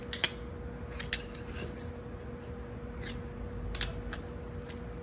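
Scattered light metallic clicks and clinks, about eight in all, from an Allen key and the handlebar knocking against the bicycle stem as the bar is shifted to centre it in the loosened stem clamp.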